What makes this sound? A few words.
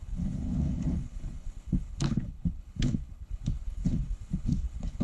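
slime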